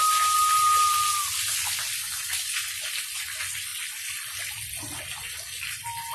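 Carved stone turtle blown as a whistle: one pure held note that stops about a second in, then only the steady hiss of a small waterfall, and near the end the whistle comes back on a lower note and steps up twice in pitch.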